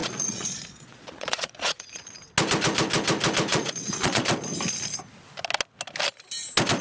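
M2 Browning .50 caliber heavy machine gun firing in bursts at about eight rounds a second. A short burst comes at the start and a few shots about one and a half seconds in. A long burst of roughly three seconds follows, and another burst starts near the end.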